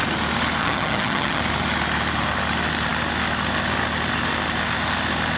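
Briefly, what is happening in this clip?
Zenith kit aircraft's engine and propeller on a low pass.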